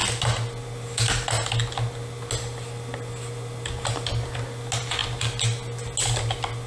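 Typing on a computer keyboard: irregular clicking keystrokes with short pauses between them, over a steady low hum.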